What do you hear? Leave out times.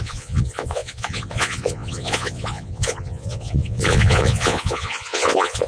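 Muddy water sloshing and splashing in a tub as a hand scrubs a plastic action figure under the surface, in quick irregular splashes.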